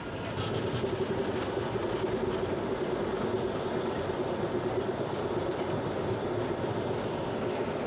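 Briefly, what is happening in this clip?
Bombardier Global 6000 on its landing rollout, heard from the cockpit: a loud, dense rush of engine noise and rolling rumble.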